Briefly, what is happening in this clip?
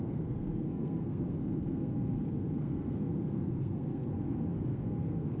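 Cabin noise of a Boeing 777-200 airliner in flight, heard from a window seat by the wing: a steady, loud, low noise of the engines and rushing air, with a thin steady hum above it.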